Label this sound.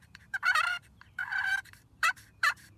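turkey call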